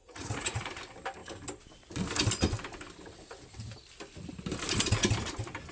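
Three pull-start attempts on a small boat engine: each pull of the recoil cord cranks the engine in a short whirring surge, and it does not catch.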